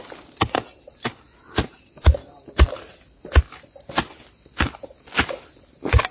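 Short-handled hoe chopping into soil while digging up turmeric roots: about eleven dull strikes at a steady pace of a little under two a second, which stop about a second before the end.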